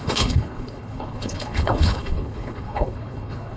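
Knocks and clatters of gear being handled in a fishing boat, several sharp ones in the first second and another cluster around two seconds in, over the steady low hum of the boat's motor running while trolling.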